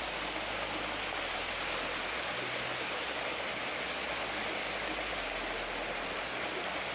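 Waterfall pouring into a pool: a steady, even rush of water.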